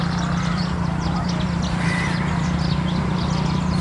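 Outdoor orchard ambience: a steady low hum under scattered short, high chirps.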